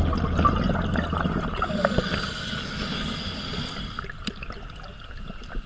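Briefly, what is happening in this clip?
Scuba diver breathing underwater through a regulator: rumbling, gurgling streams of exhaled bubbles and two hissing inhales, with a few faint clicks.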